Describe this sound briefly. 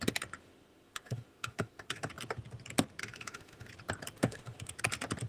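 A computer keyboard being typed on.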